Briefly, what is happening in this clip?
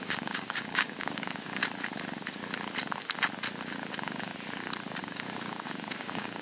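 Kitten purring steadily and faintly while it suckles, with irregular soft clicks over the purr.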